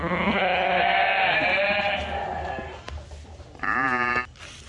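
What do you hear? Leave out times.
Livestock bleating in five loud calls.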